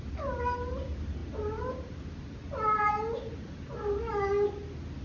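Female cat in heat giving her mating call: five drawn-out meows about a second apart, the last one the loudest.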